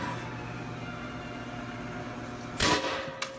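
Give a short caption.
Hammer blows on a piston sitting in an engine block's cylinder.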